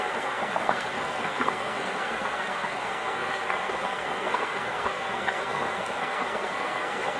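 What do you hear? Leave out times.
Spicy potato jjageuli stew with potato dumplings at a rolling boil in a stainless steel pot: a steady bubbling with many small pops.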